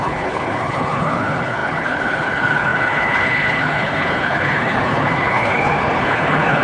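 Twin-engine jet airliner on its takeoff roll: a steady engine roar with a whine climbing in pitch as the engines spool up to takeoff power.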